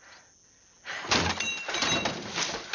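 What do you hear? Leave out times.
Metal wheelchair tumbling down a steep dirt-and-rock slope.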